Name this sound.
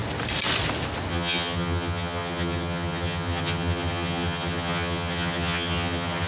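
leaf litter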